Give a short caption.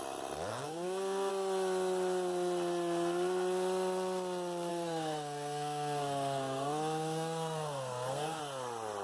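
STIHL MS 260 two-stroke chainsaw bucking a log into firewood rounds.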